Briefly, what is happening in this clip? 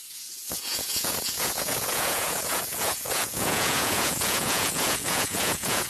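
Rancilio Silvia espresso machine's steam wand opened and venting steam.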